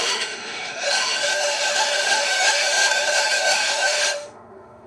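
Wire whisk scraping and stirring round the bottom of a cast-iron skillet of thickened cream gravy, a steady rasping that stops a second before the end, over a faint low hum.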